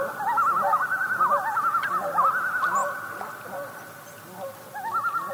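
Several common loons giving rapid wavering tremolo calls, overlapping at different pitches. The calls thin out about halfway through, and one more tremolo comes near the end.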